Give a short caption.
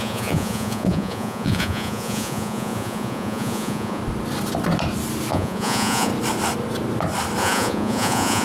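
MDF planetary gearset turned by hand: the wooden gear teeth rub and scrape as they mesh.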